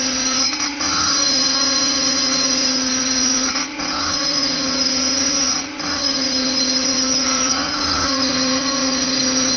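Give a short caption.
Handheld rotary tool spinning a small grinding bit in the exhaust port of a two-stroke chainsaw cylinder, a steady high-pitched whine.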